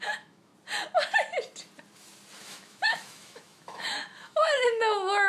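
Playful high-pitched voice sounds: a few short squeaky calls with falling pitch, then a long wavering drawn-out vocal sound near the end.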